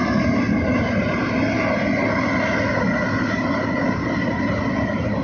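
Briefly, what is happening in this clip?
Steady drone of a ro-ro passenger ferry's engines and propellers as it reverses toward its berth.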